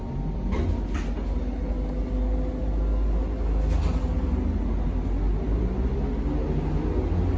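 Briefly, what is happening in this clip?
Inside a ZiU-682V trolleybus.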